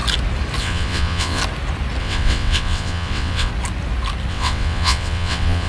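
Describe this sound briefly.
Small whole marinated crabs being chewed shell and all: irregular sharp crunches and crackles of the shells breaking, over a steady low rumble.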